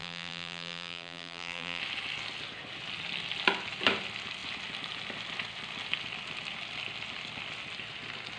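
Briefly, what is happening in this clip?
Chopped raw mango, green chillies and curry leaves sizzling in hot oil in a frying pan with onion and tomato.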